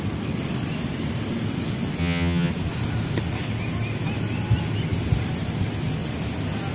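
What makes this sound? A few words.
insect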